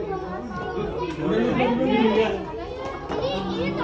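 Children and adults chattering and talking over one another in a room, with no single voice standing out.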